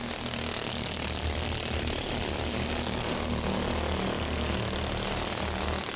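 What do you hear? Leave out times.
Race cars' engines running at speed on a short oval track, a steady, unbroken engine sound with no clear single pass-by.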